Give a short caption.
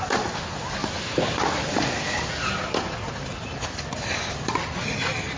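Tennis rally on a clay court.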